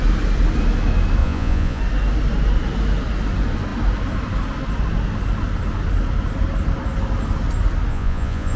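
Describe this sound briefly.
Busy street traffic: cars and vans driving past close by, a continuous low rumble of engines and tyres, with the engine notes of single vehicles rising and fading as they pass.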